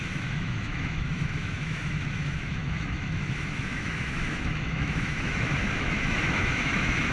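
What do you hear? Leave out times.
Rushing wind buffeting a handlebar-mounted action camera's microphone during a fast bicycle descent at around 70 km/h, growing steadily louder as the speed builds.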